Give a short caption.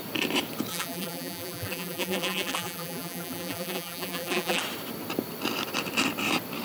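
Hand leatherworking on a thick holster edge: an edge tool scraping along the leather, with handling noise and scattered clicks.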